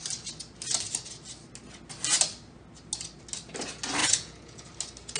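Scattered light clicks and taps of a small dog's claws on a hardwood floor, with a few louder knocks as the dog pushes against a wooden interior door.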